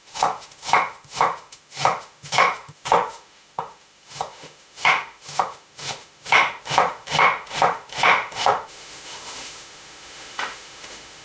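Large kitchen knife slicing a peeled onion on a wooden cutting board, about two cuts a second with a short pause partway through. The chopping stops about eight and a half seconds in.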